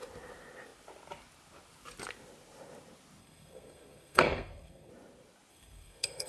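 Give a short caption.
Small metal clinks and taps of a wrench working a nut on a gear inside a dividing head's cast-iron housing.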